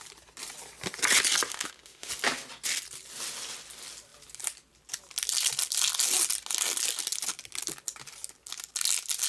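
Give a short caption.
Foil trading-card pack wrappers being torn open and crinkled by hand, in repeated irregular bursts of crackling rustle.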